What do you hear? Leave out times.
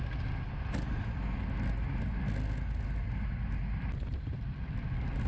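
Steady wind noise on a bike-mounted action camera's microphone while riding a road bike at speed, with road noise from the tyres underneath.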